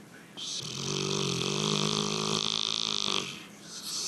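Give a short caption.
Bullmastiff snoring in its sleep.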